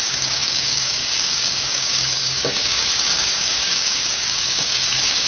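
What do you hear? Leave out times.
Spice-marinated, already-cooked chicken pieces sizzling in hot oil in a nonstick frying pan as they are laid in by hand.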